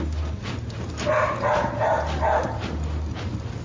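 A dog barking about four times in quick succession, starting about a second in, over a steady low hum.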